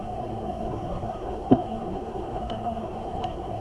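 Steady background hum in a small room, with a faint held tone, broken once by a single short click a little under two seconds in.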